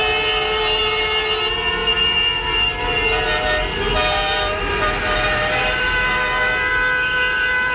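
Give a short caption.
Many car horns sounding at once in long, held blasts of different pitches, a continuous chorus of honking from a flag-waving motorcade of cars.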